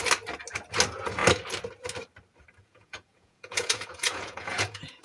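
Irregular clicks and crackles of cut plastic bottle pieces being handled and fastened with twisted wire, stopping for about a second midway.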